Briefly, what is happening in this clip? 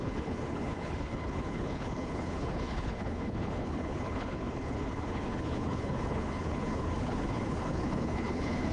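Aircraft engines running on an aircraft carrier's flight deck: a loud, steady roar with a faint steady whine.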